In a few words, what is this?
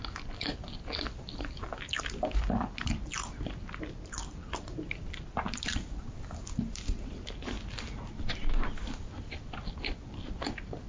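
chewing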